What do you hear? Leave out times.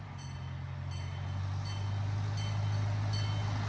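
Chance Rides C. P. Huntington miniature train locomotive approaching and passing. A steady low engine drone grows louder.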